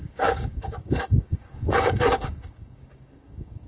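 A few short, irregular scrapes and knocks as a long spirit level is shifted and set down on a precast concrete slab while it is checked for level.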